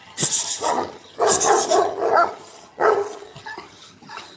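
Kangal puppies barking and yelping at play, a run of barks in the first three and a half seconds that dies away near the end.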